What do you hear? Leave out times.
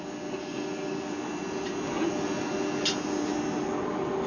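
Siemens H-Bahn suspended monorail running along its elevated track, heard from inside the cabin: a steady electric drive hum with a couple of steady whining tones.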